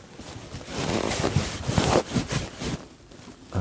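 Soft, irregular rustling of shirt fabric as a hand presses and slides onto the collar at the collarbone, with small crackly scrapes.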